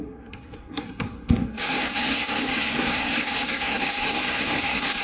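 A small low-voltage Ryobi cordless driver starts about two seconds in and runs steadily with an even whine, backing a Torx security screw out of a power-tool battery case, with irregular clicking over the motor. A few short handling clicks come before it starts.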